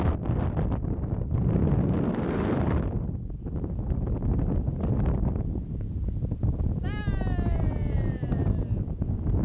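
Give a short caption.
Wind buffeting an action camera's microphone in paragliding flight, a loud, gusty rush that swells and eases.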